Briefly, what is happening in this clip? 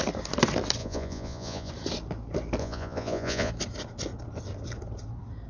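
Rustling, scraping and clicking as a plastic Blu-ray case and its paper cover insert are handled.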